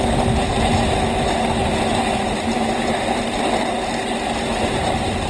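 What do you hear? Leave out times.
Skis sliding steadily over groomed snow while towed up a T-bar lift, a continuous scraping hiss, with a faint steady hum through most of it.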